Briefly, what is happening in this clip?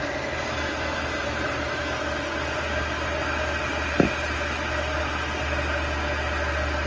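Weil-McLain Ultra 3 gas condensing boiler firing steadily, its combustion blower and burner making a constant hum and rush.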